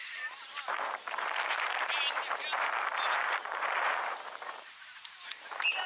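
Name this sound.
crowd voices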